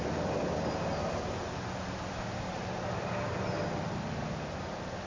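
Steady outdoor background: an even hiss over a low, constant hum, with no distinct events.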